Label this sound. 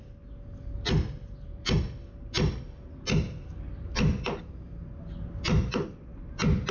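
caulking iron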